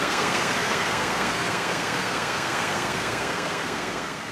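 Passenger diesel multiple unit train running away along the track: a steady rushing rumble of wheels on rail that fades out near the end.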